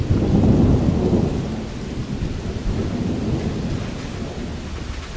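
Thunder rumbling: a low rumble that swells at the start, is loudest in the first second or so, then slowly fades.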